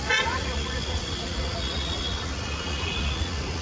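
Street ambience of slow traffic: a steady low rumble of car engines and tyres, with faint background voices. A short, single car horn toot sounds about a third of a second in.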